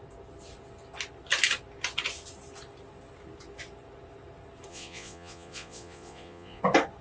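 Plastic snack wrapper crinkling and rustling in short scattered bursts as it is handled, the loudest about one and a half seconds in and again near the end. A faint steady machine hum runs underneath.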